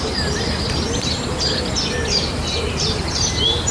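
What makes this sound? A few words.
songbird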